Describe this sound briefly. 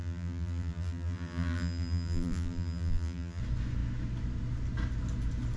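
Steady low hum of room background noise, with scattered faint clicks from a computer keyboard as a command is typed.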